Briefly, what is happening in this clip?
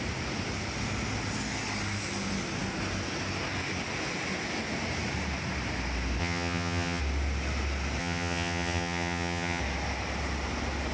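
Motorbike and truck traffic passing on a wet road in rain: a steady hiss of tyres on wet asphalt and rain under the engines of passing scooters.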